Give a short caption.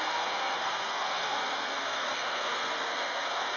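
HO-scale Trix GG1 model locomotive, running without a sound decoder, pulling a long train of freight cars: a steady rushing hiss of its motor and many small metal wheels rolling over the track.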